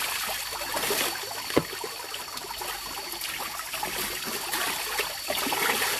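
Water trickling and splashing, with one sharp knock about one and a half seconds in.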